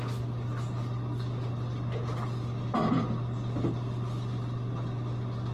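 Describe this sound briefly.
Dishes and bowls being handled on a kitchen counter.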